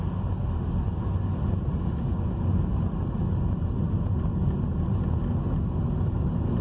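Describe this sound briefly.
Car driving, heard from inside the cabin: a steady low rumble of engine and tyre road noise.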